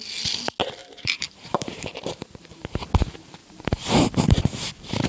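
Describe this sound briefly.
Handling noise from a phone camera being picked up and moved: irregular knocks, clicks and rubbing of fingers against the phone near its microphone.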